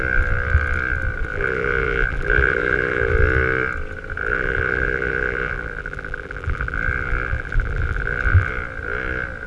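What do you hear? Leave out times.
Small youth motocross bike engine heard from the bike itself, revving up and down again and again as it is ridden around a dirt track.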